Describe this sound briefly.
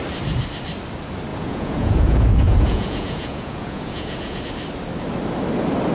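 Sound-designed FPV quadcopter flight audio.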